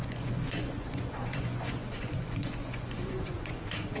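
Light, irregular clicks and rustling from hands handling and tucking servo wires and their plastic connectors into a robot's metal chassis.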